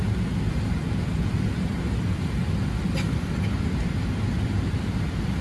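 Steady low rumble inside the passenger cabin of an Emirates Airbus A380, the engines and airframe heard from a seat, with one faint click a little over halfway through.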